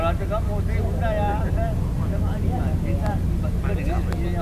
奎璧山地質公園, Penghu County - Tourists
At the beach, Tourists
Zoom H2n MS+XY